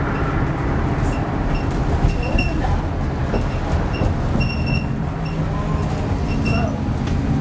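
Volvo B8R bus's rear-mounted diesel engine and road rumble, heard from inside the moving bus. Short high squeaks repeat now and then, and the engine note rises slightly near the end.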